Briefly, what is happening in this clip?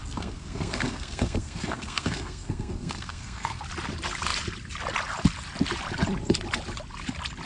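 Water sloshing and splashing in a shallow muddy pool as hands grope through it for fish, with many irregular small splashes and clicks and no steady rhythm.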